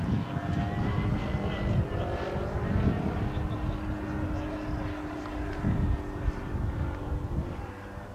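Moki/Mark M210 35 cc engine of a giant-scale radio-controlled P-51D Mustang model running in flight overhead, driving a 20x10 propeller. Its note rises in pitch and then falls as the plane passes, over a low rumbling noise.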